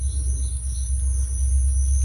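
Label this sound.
insect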